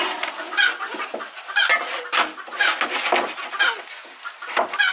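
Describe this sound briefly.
Domestic chickens clucking.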